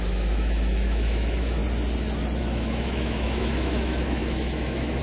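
A car engine idling close by, a steady low rumble with a faint hum.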